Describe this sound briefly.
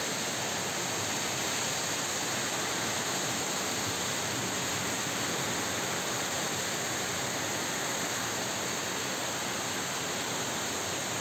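Heavy downpour: a steady rushing noise of rain falling and water running off.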